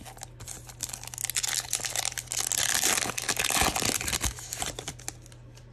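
A plastic trading-card pack wrapper being torn open and crinkled by hand, loudest about two and a half to three and a half seconds in, with a sharp snap near the peak.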